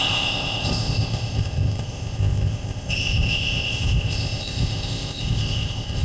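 Basketball sneakers squeaking on a gym floor during play: several high squeals that come and go, one of them about a second long, over the low rumble of the gym.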